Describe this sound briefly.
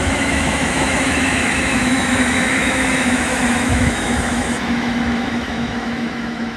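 A Class 350 Desiro electric multiple unit passing through without stopping.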